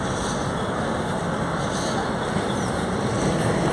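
City bus engine running as the bus approaches along the street, growing slightly louder towards the end, over a steady outdoor noise.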